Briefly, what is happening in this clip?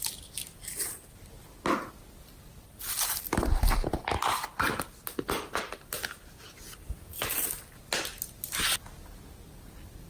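Hands handling small plastic containers and packaging: clicks, crinkles and crackles in several short bursts.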